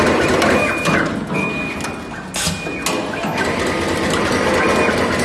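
A fully automatic multicore cable stripping and crimping machine running: its mechanisms whir and clatter with a series of sharp clicks and clacks. A steady high whine comes in about a second in and lasts over a second.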